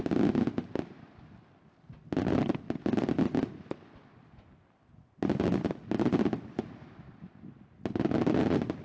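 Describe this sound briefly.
Daytime aerial fireworks.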